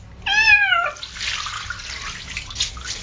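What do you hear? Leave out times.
Kitten meowing over and over while being bathed, about nine short calls, each falling in pitch. Between the calls comes the splash of water being poured over it.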